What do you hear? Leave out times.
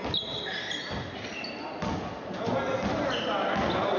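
Basketball bouncing on a wooden gym floor, a scatter of short knocks, under the voices of players and onlookers calling out, echoing in a large hall.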